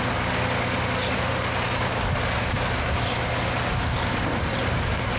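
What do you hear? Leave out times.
Outdoor ambience at a closed level crossing: a steady low hum like an idling engine.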